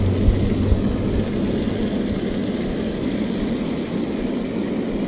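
Steady rushing outdoor noise with a low rumble that fades about a second in; no distinct events.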